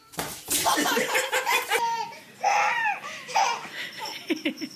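Laughter, with a small child's laughter among it, ending in a quick run of short rhythmic laughs.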